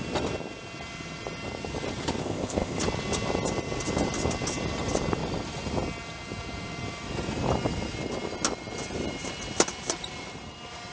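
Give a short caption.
Summer toboggan sled running down a stainless-steel trough track: a steady rumbling scrape, with occasional sharp clicks.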